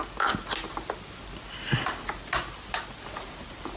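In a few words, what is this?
hand handling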